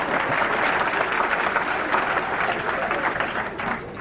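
Audience applause after a joke, a steady spread of clapping that dies away near the end.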